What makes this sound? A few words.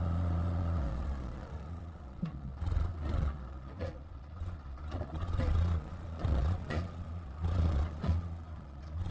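tractor engine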